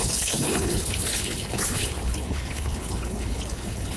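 Hose spraying water against a car's side panel. The spray drops off about a second in, leaving quieter trickling and dripping.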